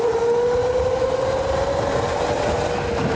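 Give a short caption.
Electric go-kart's motor whining, its pitch rising and falling with speed, over steady tyre and road noise.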